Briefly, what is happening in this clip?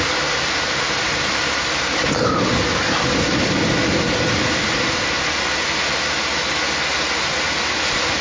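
Steady hiss and hum of control-room ventilation fans running at full speed, broken by a few brief faint knocks and a short snatch of a voice.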